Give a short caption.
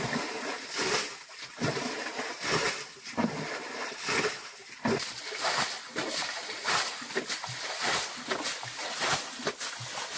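Water splashing over and over in a shallow, muddy stream pool, in a dense, uneven run of short splashes.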